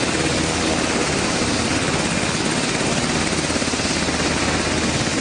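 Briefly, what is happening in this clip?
Sikorsky HH-60 Pave Hawk helicopters running on the ground with rotors turning: a loud, steady rush of rotor and twin turboshaft engine noise.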